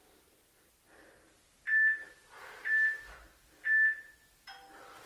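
Workout interval timer counting down. Three short, high beeps come a second apart, then a final beep of a different, lower pitch near the end marks the end of the exercise interval. Breathing is heard between the beeps.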